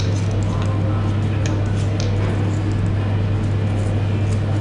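Light clicks and clinks of small steel fuel-injection-pump parts being handled by hand, with one sharper click near the end, over a steady low hum.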